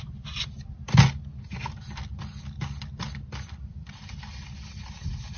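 A makeup brush dabbing colour through a stencil onto a journal page: a run of light, irregular taps with one sharper tap about half a second in. The taps stop about three and a half seconds in.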